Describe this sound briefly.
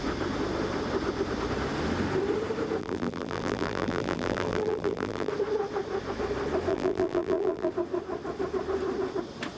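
Jeep Wrangler JK Rubicon's engine revving up and down under load as it crawls up a rock step.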